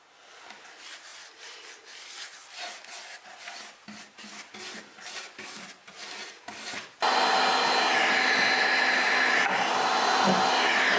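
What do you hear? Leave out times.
Makita heat gun running with a steady blowing hiss and hum.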